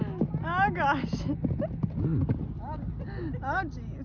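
A mustang's hoofbeats on sandy ground as it runs around the pen, with a person laughing over them.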